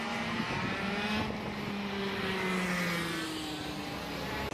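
Racing kart engines running on the circuit, their note sliding down in pitch as the karts slow for the corners. The sound cuts off abruptly near the end.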